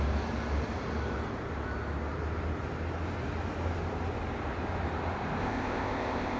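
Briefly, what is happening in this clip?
Road traffic and engine rumble.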